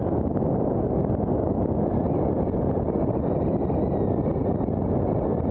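Steady wind rush on the microphone of a camera riding on a moving bicycle, an even, unbroken roar.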